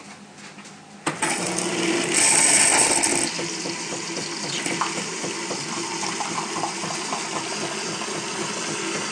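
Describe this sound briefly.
Jura automatic coffee machine frothing milk, drawing it through a tube from the milk cooler and out of the frothing spout.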